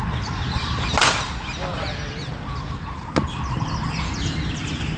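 A metal bat hits a ball once about a second in: a sharp ping with a short ring. A much fainter knock follows about two seconds later, over birds chirping in the background.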